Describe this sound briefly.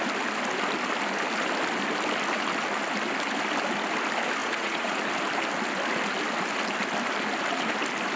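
Creek water running over nearby waterfalls: a steady, even rush of water with no breaks or distinct splashes.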